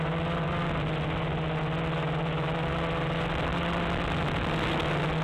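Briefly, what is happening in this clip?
Blade 350 QX quadcopter's four electric motors and propellers buzzing steadily in flight, loud and close through the camera mounted on the craft, with several pitches drifting slowly up and down as the motor speeds change.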